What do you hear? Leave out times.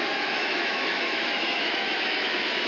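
Large crowd applauding and cheering at length, a steady wash of clapping with many scattered shouts and voices mixed in.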